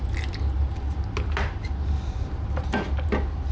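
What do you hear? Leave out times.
Vinegar being poured and dripping over raw fish in a bowl, over a steady low hum.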